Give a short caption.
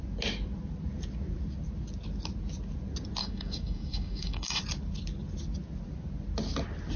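Hands handling small plastic accessories and cardboard packaging: scattered light clicks, taps and rustles.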